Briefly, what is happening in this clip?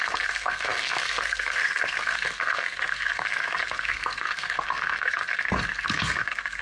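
Hot vegetable oil, left from frying starch-coated pollock, sizzling in a pan with a steady hiss and many small crackling pops.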